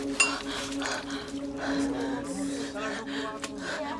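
Small objects clattering and clinking on a wooden table as hands grab and shove at them, in irregular knocks over a low steady hum.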